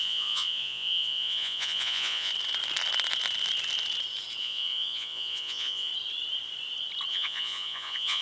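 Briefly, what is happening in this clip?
A steady, high-pitched night chorus of calling frogs.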